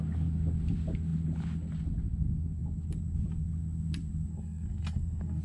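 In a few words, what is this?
boat motor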